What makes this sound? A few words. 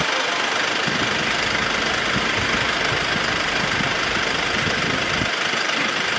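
vehicle engine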